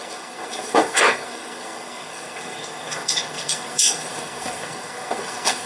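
Sparse light clicks and knocks of small hardware and tools being handled on a workbench: two knocks about half a second in, then a few sharp clicks, the loudest just past three and a half seconds in.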